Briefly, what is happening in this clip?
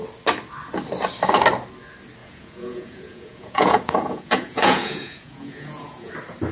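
LEGO plastic bricks handled by hand: scattered clicks and knocks.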